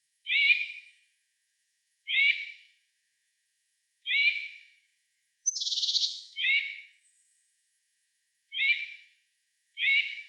Sound effects > Animals
eurasian nuthatch alarm call
Eurasian nuthatch (aka. wood nuthatch, nuthatch) alarm call. Location: Poland Time: November 2025 Recorder: Zoom H6 - SGH-6 Shotgun Mic Capsule
alarm, alarm-call, bird, call, eurasian-nuthatch, isolated, nuthatch, wood-nuthatch